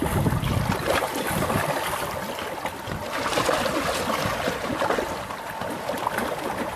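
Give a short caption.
Small sea waves lapping and sloshing against the rocks below a seawall, in uneven splashes.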